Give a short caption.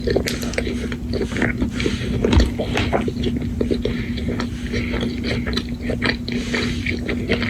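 A person eating: quiet chewing with scattered small clicks and crunches from biting food, over a faint steady hum.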